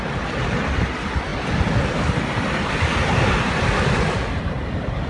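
Surf washing on a beach, with wind rumbling on the microphone; the wash swells a little around the middle.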